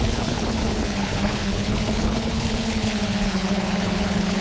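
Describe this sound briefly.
Multirotor camera drone's propellers and motors whirring, heard from the drone itself.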